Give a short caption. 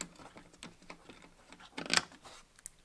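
Ratchet and socket extension working a 10 mm headlight bolt: irregular small metal clicks and clinks, with a few louder knocks.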